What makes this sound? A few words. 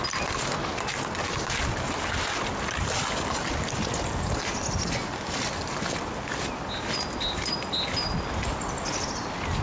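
footsteps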